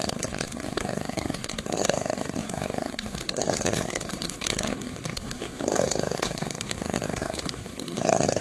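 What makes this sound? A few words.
cat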